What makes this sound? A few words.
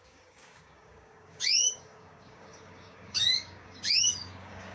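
finch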